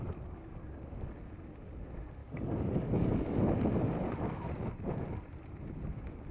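Wind buffeting the microphone of a camera on a moving mountain bike, over the rumble of tyres rolling on a gravel dirt road. The rumble grows louder for a couple of seconds in the middle.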